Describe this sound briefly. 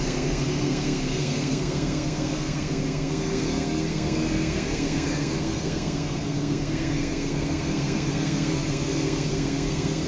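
Steady engine drone with road noise, heard from inside a car cabin while the car is towed at low speed behind a motorcycle cart.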